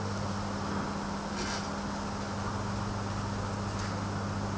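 Steady low electrical hum over a constant noise floor, with a brief soft rustle about one and a half seconds in.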